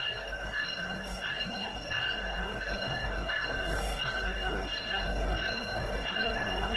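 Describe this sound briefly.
BNSF diesel locomotives of a freight train rolling past close by, engines running over the rumble and clatter of the wheels. A grade-crossing bell rings in a steady, even rhythm throughout.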